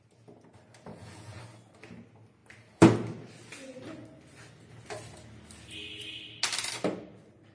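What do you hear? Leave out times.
Handling of a plastic APC Back-UPS case on a table: irregular knocks, clicks and rubbing as its power plug is pulled and the unit is moved about.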